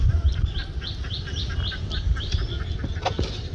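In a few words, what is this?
bird; water splash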